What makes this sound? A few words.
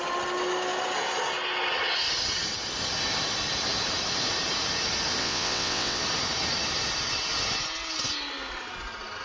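chop saw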